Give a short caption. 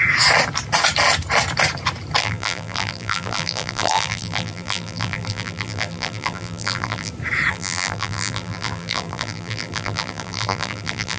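Close-miked eating sounds: broth sipped and slurped from a small bowl, mouth-close chewing with many fine wet clicks, and a few louder slurps and sips at intervals.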